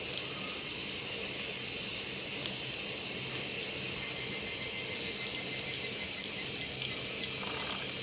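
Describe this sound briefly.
A steady, high-pitched insect chorus drones without a break, its pitch band shifting slightly a couple of times.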